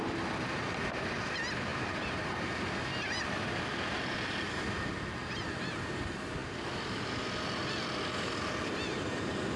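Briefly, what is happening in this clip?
Outdoor waterfront ambience with wind buffeting the microphone, and faint bird calls here and there.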